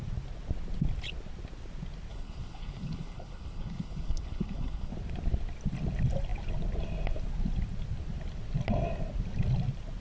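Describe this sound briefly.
Muffled underwater sound picked up by a camera in a waterproof housing while the diver swims: a low, uneven rumble of water moving past, with a few sharp clicks.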